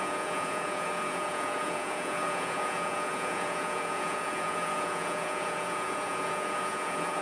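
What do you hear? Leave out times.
Reverse osmosis plant's electric-motor-driven high-pressure pump running steadily: constant loud machine noise with a steady whine held over it.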